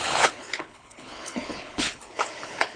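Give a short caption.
Perforated vinyl decal sheet being handled: crinkling and rustling with many small clicks.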